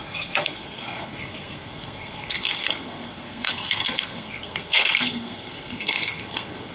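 Hand-operated lever press with wooden handles and a metal cylinder extruding dough into strands: faint, short clicks and creaks from the press, coming in small clusters every second or so.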